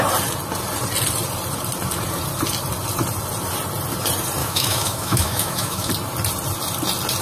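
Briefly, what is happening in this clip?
Raw beef mince paratha sizzling steadily on a tawa as it browns, with scattered crackles.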